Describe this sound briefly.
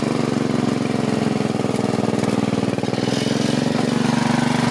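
Riding lawn mower engine running under load as the mower churns through deep mud.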